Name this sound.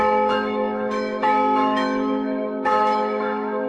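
church bell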